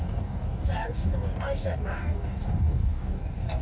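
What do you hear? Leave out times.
Car cabin road noise, a steady low rumble from a car being driven.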